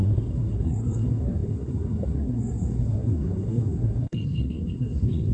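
Steady low outdoor rumble with faint, high songbird chirps and a short thin whistled note over it. The sound drops out for an instant just past three and a half seconds in.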